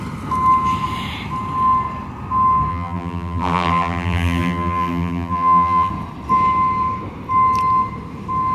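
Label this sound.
garbage truck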